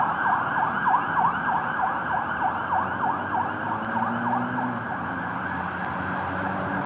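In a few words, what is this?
siren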